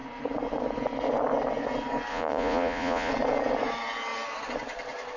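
A motor vehicle on the road, its engine running rough and uneven, then dying away into the distance from about four seconds in.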